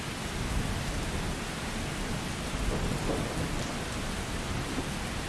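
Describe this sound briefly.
Heavy rain falling on a metal shed, a steady dense patter and hiss.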